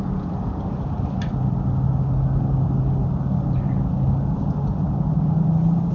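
A steady low mechanical hum, like a motor running, whose pitch drops about one and a half seconds in, with a few faint clicks.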